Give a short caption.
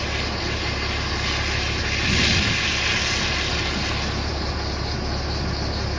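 Steady low rumble of an idling vehicle engine under wind noise.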